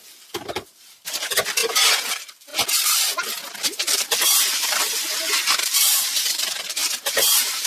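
Dry grains and black beans poured from plastic bags into clear storage canisters: a rushing, pattering trickle in several pours with short breaks between them, along with the crinkle of the plastic bags.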